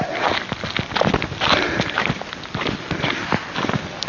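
Footsteps on rough, stony ground: irregular, faint steps and scuffs, one louder step just over a second in.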